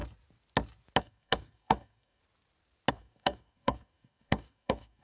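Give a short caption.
Bushbaby Knives pack hatchet chopping into a branch laid on a wooden bench.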